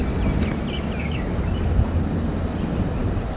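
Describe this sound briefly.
Steady low outdoor rush with short, scattered bird chirps over it.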